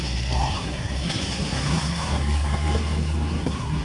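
Wind rumbling on a phone microphone in the open, with faint, distant voices of players.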